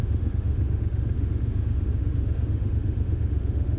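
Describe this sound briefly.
Triumph Bobber's 1200 cc parallel-twin coming off the throttle as the bike slows.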